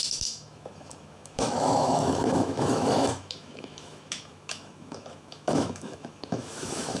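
Cardboard carton being cut open with a box cutter and handled: sharp clicks and knocks, with a scraping stretch of the blade drawing along the cardboard about one and a half seconds in that lasts nearly two seconds, and a softer scrape near the end.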